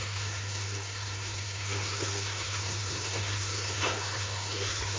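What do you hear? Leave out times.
Diced mixed vegetables sizzling in oil in a nonstick wok, their water cooked off, as a spatula stirs and tosses them, with a few faint scrapes of the spatula on the pan.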